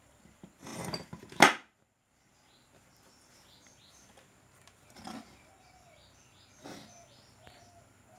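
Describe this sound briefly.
Metallic clatter and knocks from handling a car audio amplifier's metal case.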